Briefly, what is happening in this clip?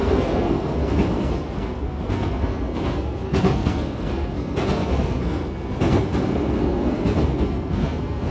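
Hankyu 9000-series electric train running, heard inside the passenger car.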